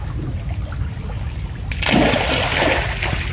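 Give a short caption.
Long-tailed macaques swimming and splashing in floodwater.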